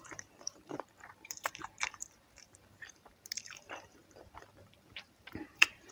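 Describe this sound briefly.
Close-up eating sounds.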